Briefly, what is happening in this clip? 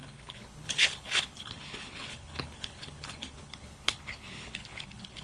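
Paper burger wrapper crinkling and rustling in several irregular bursts as a burger is handled, with chewing in between.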